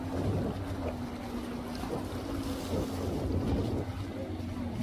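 Outboard motor of a center-console boat running steadily at speed, a constant engine drone. The hull splashes through choppy water, with wind noise on the microphone.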